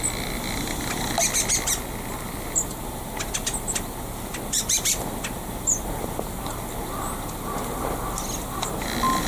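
Hokkaido long-tailed tits (shima-enaga) calling: short, thin, very high notes in quick clusters of three or four, the strongest about one and four and a half seconds in, with scattered single high chirps between.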